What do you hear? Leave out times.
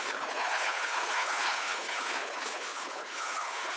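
Electric-hauled intermodal freight train of tank and box container wagons passing at speed close by, its wheels clattering over the rail joints.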